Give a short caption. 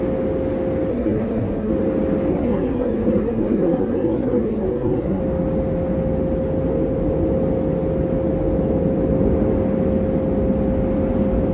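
Meditation 'frequency' track: a steady pure tone about an octave above middle C, held unchanged, over a dense low rumbling drone.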